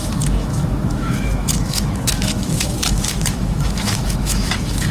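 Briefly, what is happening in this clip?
Hands handling a small object.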